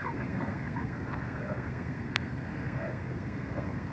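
Open-air ambience of a steady low rumble, with a distant bird giving a quick run of short falling calls in the first second and a half and a few fainter notes later. A single sharp click sounds a little past the middle.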